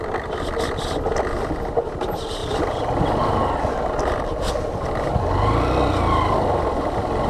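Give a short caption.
Motorcycle engine running while the bike rides over a rough, rocky dirt road, with scattered knocks and rattles from the rough surface.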